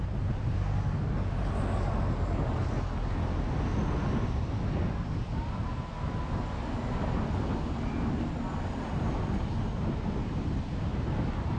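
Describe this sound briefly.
Steady rushing outdoor noise of traffic and wind on the microphone.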